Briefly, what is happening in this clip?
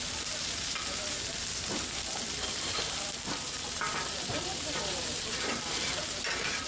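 Oil sizzling steadily on a flat griddle as small Korean meat patties (donggeurangttaeng) fry. A metal spatula scrapes and clicks against the griddle as the patties are turned.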